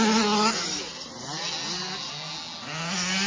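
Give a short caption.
Small two-stroke engines of 50cc kids' motocross bikes revving hard, the pitch rising and falling with throttle and gear changes.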